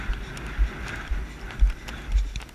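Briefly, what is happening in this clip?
Horse's hooves beating on the sand arena surface, picked up from the rider's helmet camera.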